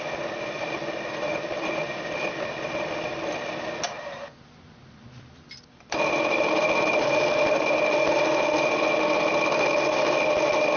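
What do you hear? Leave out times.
Drill press running and a twist drill cutting into a metal part held in a vise, a steady machine whine over cutting noise.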